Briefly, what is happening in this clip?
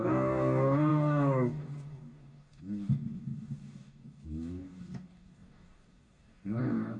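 A man's voice making drawn-out vocal noises into a handheld microphone, not words.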